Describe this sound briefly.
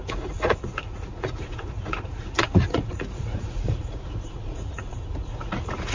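Hands working a wire through a dashboard switch-blank opening.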